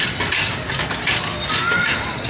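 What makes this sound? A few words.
exercise machine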